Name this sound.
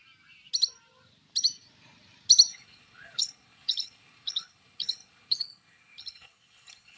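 bird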